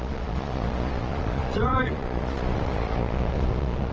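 Steady low noise of wind buffeting the microphone, mixed with the wash of surf on the beach.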